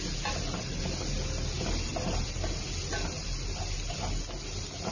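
Chopped vegetables sautéing in oil in a non-stick wok, sizzling steadily while a spatula stirs them, with a few faint scrapes of the spatula against the pan.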